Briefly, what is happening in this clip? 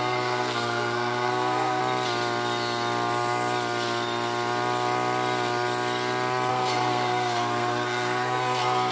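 Petrol brush cutter engine running at high revs while its circular blade cuts through grass and woody saplings.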